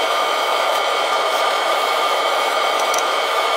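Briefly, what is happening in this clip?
A steady hiss with a faint even hum, like a fan running.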